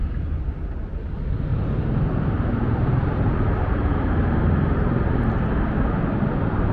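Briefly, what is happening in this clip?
Aircraft passing overhead.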